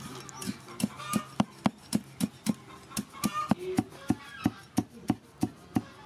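Cleaver chopping sliced green leaves on a wooden log chopping block, a steady knock about three times a second. Chickens cluck in the background between the strokes.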